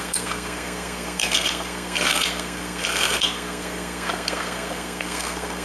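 Whittling knife slicing shavings off a basswood block: several short, crisp scraping cuts, roughly a second apart.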